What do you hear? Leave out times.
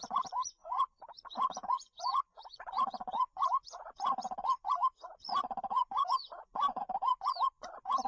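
White-breasted waterhen chicks calling for their parent.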